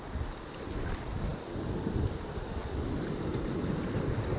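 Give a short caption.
Whitewater rapids rushing and splashing around a kayak hull, with wind buffeting the microphone.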